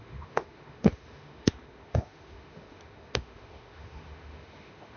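A series of sharp knocks or taps, about every half second for two seconds, then one more a second later, over a faint steady street background.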